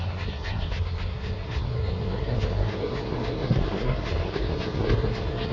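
A dog panting rapidly, a quick even run of short breaths. A steady low buzz joins in about one and a half seconds in, with a few dull low thumps near the end.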